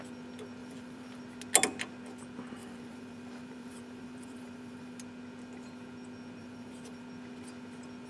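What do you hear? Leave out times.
Sharp metallic clicks and taps of a thin steel pad-guide clip being pressed and snapped into place on a brake caliper carrier.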